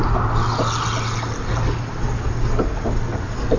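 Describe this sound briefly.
Bass boat's electric bow trolling motor humming steadily, with water lapping on the hull.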